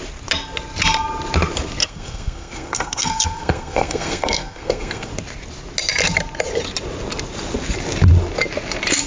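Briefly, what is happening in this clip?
Scattered metallic clinks and knocks of an open-end wrench working the metal acorn nuts off a positive displacement pump's stainless front cover, with the nuts and cover being handled. Several clinks leave a short ringing tone.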